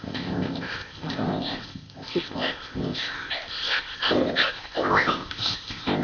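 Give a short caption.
Two dogs, a Boston terrier puppy and a larger dog, play-fighting, making a string of short, irregular dog noises.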